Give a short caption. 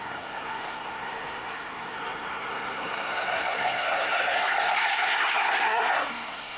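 Brushless electric motor of a Surge Crusher RC speedboat whining at speed over several runs.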